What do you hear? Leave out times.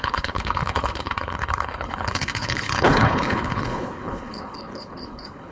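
A fireworks display crackling rapidly.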